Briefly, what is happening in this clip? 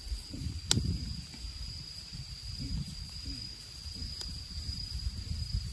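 A kitchen knife slicing shiitake mushrooms on a cutting board.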